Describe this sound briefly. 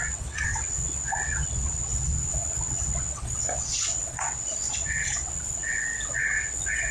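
A bird chirping over and over in quick runs of short notes, over a steady, thin, high whine.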